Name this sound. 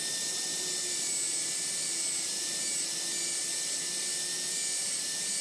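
angle grinder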